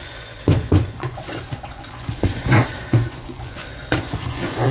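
Wooden spoon stirring and turning instant noodles in a metal pot, with a few sharp knocks at irregular intervals as the spoon strikes the pot.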